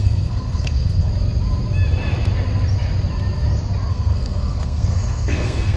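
Outdoor ambience: a steady low rumble like wind buffeting the microphone, with faint bird calls and a few soft ticks over it.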